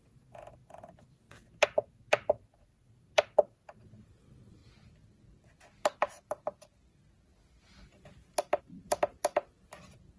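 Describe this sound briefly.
Keys on an SMC4-4-16A16B CNC motion controller's membrane keypad being pressed, each press a sharp click, singly and in quick runs of two or three.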